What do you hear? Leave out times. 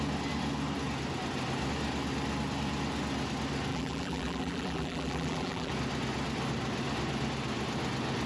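Supercharged V8 with an LT4 blower idling steadily. The crew suspects one cylinder, number three, has lost compression.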